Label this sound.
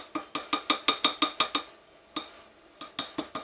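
hand tool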